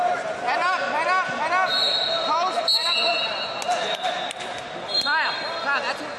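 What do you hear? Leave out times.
Wrestling shoes squeaking on the mat in short, repeated chirps as the wrestlers scramble, over the steady background noise of a large, busy hall.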